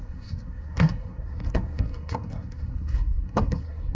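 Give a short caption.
Scattered light knocks and clicks, about a dozen, from a two-ring wire crab net and its rope being handled and set down on a wooden pier deck, over a low steady rumble.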